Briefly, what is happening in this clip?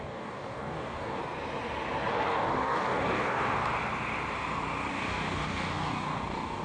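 Motor vehicles passing by.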